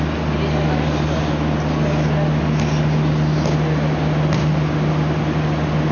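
A steady low hum fills the futsal hall, with a few sharp knocks of the ball being kicked on the court, about three in the middle of the stretch, and faint distant voices.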